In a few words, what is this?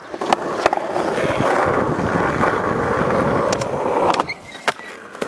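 skateboard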